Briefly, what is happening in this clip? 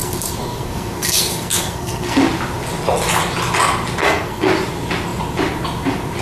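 Irregular light clicks and clinks of small hard objects being handled and set down.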